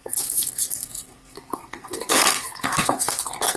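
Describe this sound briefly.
Plastic wrapper of a trading-card pack being torn open and crinkled by hand, in irregular crackles with short pauses between them.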